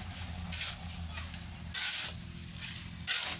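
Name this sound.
shovel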